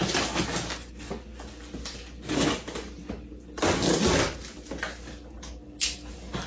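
Packing tape being torn and peeled off a cardboard box in several short ripping bursts, the loudest about four seconds in.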